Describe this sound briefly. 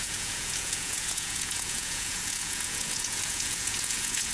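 Breaded potato-salad ham cutlets shallow-frying in oil in a frying pan: a steady sizzle with fine crackling.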